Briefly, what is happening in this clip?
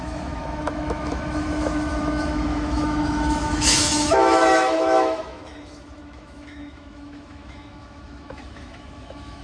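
Freight train rolling by.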